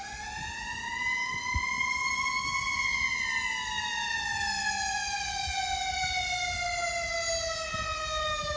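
Fire engine's mechanical siren winding up to its peak about two and a half seconds in, then slowly winding back down as the rotor coasts. A couple of sharp thumps sound near the end.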